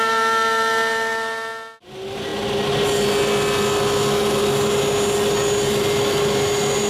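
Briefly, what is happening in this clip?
Workshop power tools, one after another.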